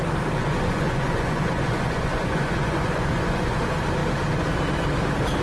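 Merlo Roto 38.16 telehandler's diesel engine running steadily while it works the boom and fly-jib winch load.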